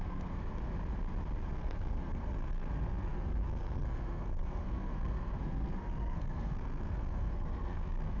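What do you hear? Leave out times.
Mercedes-Benz 190D 2.5's five-cylinder OM602 diesel engine and tyre noise, a steady low drone heard from inside the car while it cruises at constant speed.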